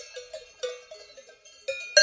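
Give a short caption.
Several cowbells on resting and grazing cows clanging irregularly and overlapping.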